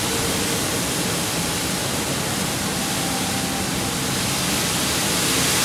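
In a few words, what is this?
wind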